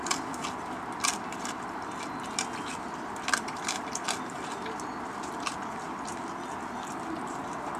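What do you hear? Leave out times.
A raccoon crunching and chewing dry food pieces: irregular sharp crunches and clicks over a steady background hiss.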